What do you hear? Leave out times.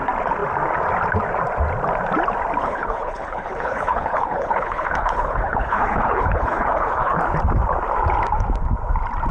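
Underwater water noise heard through a GoPro's waterproof housing: muffled swirling and bubbling water with scattered low thuds as the camera is moved through the water.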